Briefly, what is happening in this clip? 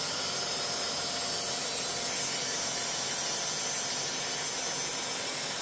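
Wood-Mizer LT80 band sawmill running and sawing lengthwise through a large log, its band blade cutting steadily with the machine's drive running.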